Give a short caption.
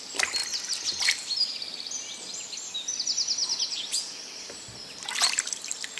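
Several birds chirping and trilling.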